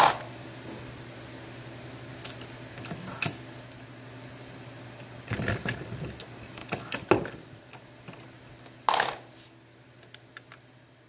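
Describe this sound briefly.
Metallic clicks and clinks of brass .45 Auto cases being handled on the shell plate of a Hornady Lock-N-Load AP progressive reloading press.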